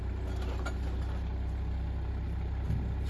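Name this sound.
garbage truck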